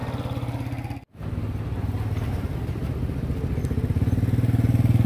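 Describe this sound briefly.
Small motorbike engines running at low speed with a rapid, even putter.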